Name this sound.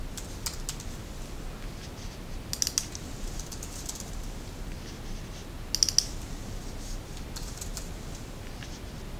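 keyboard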